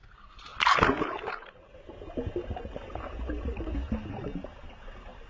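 A dog plunges into the sea with a splash about half a second in. Muffled underwater bubbling and gurgling follow as it swims down, heard through a submerged camera.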